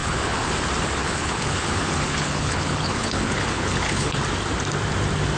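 Fast-flowing Swat River rushing past the bank, a steady hiss of moving water, with one brief click about four seconds in.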